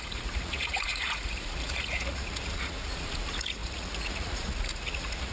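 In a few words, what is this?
fish splashing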